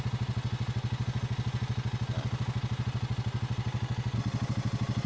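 Quad bike engine idling with an even beat of about ten pulses a second, getting a little louder about four seconds in.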